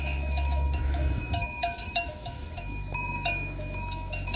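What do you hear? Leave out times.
Many sheep bells on a large flock clinking and ringing at several different pitches, irregularly and overlapping, with a low rumble underneath at times.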